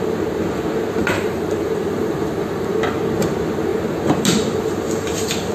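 Banana-plug jumper leads being pushed into sockets on a trainer panel: four short plastic-and-metal clicks, the loudest about four seconds in, over a steady low room hum.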